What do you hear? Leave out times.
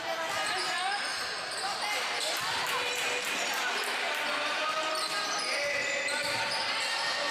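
A basketball being dribbled and bouncing on an indoor court during play, repeated thuds that echo in a large hall, with players' voices calling out.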